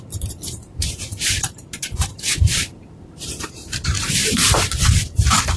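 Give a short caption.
Barber's scissors snipping hair over a comb: irregular runs of short, sharp clicks.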